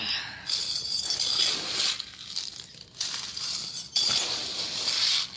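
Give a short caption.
Handfuls of small landscaping gravel being scooped and poured by hand, crunching and clinking in irregular strokes.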